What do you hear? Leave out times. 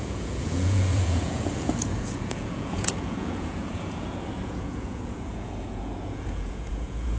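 Car engine running and blipped with the accelerator pedal, heard from inside the cabin.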